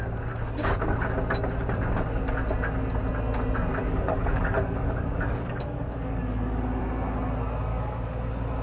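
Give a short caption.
JCB JS130 tracked excavator heard from inside the cab, its diesel engine running steadily as the machine is worked.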